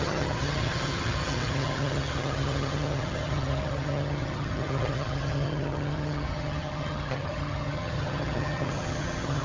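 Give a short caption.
Excavators' diesel engines running steadily under working load, the nearest a Cat 335 digging and swinging topsoil.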